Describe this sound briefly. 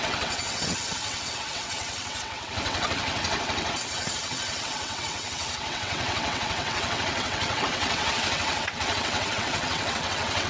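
Diesel engine driving a sawmill band saw, running steadily.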